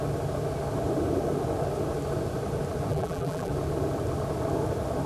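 Steady low mechanical rumble with a faint hum, engine-like and unchanging throughout.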